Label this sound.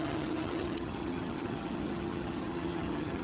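machine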